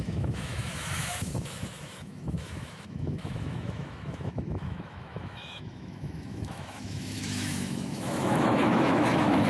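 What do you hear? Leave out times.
A truck passing on the highway.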